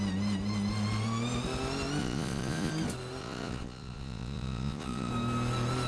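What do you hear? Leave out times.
Nissan GT-R GT3 race car's twin-turbo V6, heard from inside the cockpit, accelerating hard with its pitch rising through the gear.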